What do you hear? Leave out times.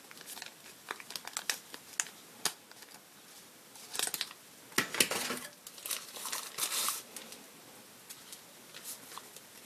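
Packaging being handled during an unboxing: irregular crinkling and rustling of paper leaflets and plastic wrap, with light knocks of a card box tray and accessories set down, and plastic film being pulled off a charger plug.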